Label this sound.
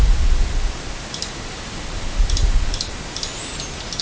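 computer mouse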